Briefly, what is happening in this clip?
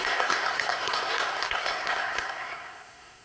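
Thin applause from a small group.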